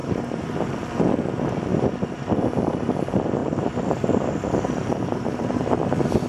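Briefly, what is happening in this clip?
Wind buffeting the microphone of a moving bicycle, mixed with the tyres rolling on asphalt: a steady rushing noise with frequent small knocks and rattles from the ride.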